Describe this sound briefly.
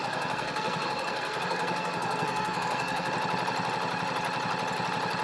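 Janome DC4030p computerized sewing machine running steadily, stitching through four layers of thick spongy vinyl, with a fast, even stitching rhythm over a constant motor tone.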